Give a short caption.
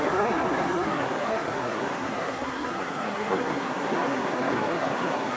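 Steady rushing noise from the erupting La Palma volcano's fissure vent as it throws up lava fountains and jets of gas.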